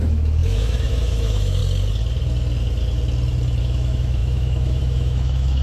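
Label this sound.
minibus engine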